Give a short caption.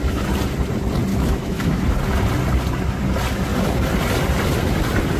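Wind buffeting the microphone on a boat at sea: a steady low rumble with choppy water sloshing beneath it.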